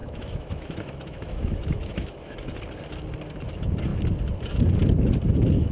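Wind buffeting an action camera's microphone while a mountain bike rattles and knocks over rock ledges on a rough descent; the rumble swells louder about four and a half seconds in.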